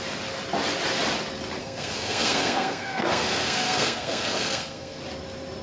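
Plastic carrier bag rustling and crinkling as it is lifted and handled, with a sharp knock about three seconds in. The rustling stops about four and a half seconds in.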